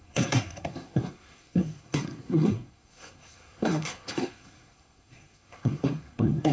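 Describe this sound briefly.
A series of short knocks and clunks from kitchen items being handled, among them a plastic blender jar being picked up and brought over a glass.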